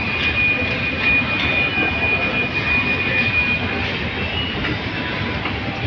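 Shopping-mall escalator running, a steady rumble heard while riding it down, with a thin high steady whine that stops about four seconds in.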